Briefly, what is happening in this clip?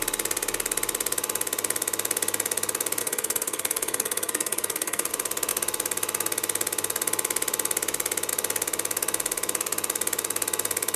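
Steady mechanical whir of a film projector running: a constant hum with hiss that does not change across the picture's cuts.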